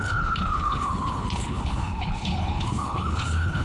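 Siren wailing slowly: one tone falls steadily for about two and a half seconds, then rises again. Underneath are a low rumble and scattered clicks.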